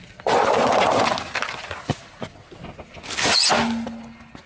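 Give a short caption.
Car tyres slowly rolling over and crushing objects on asphalt, with the car's engine running. The sound comes in short cut clips of crunching and crinkling.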